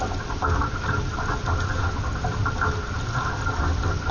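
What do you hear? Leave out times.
Water splashing and trickling against a sailing catamaran's hulls as it sails, heard as an uneven crackling patter over a low steady rumble.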